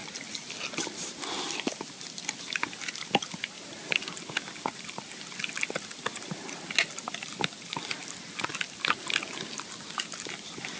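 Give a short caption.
Boxer dog gnawing and chewing a bully stick held in a hand, with irregular small clicks and crunches throughout.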